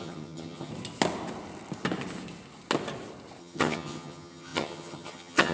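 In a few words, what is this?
footsteps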